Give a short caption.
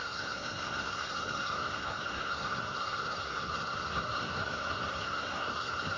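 Fat bike riding along asphalt.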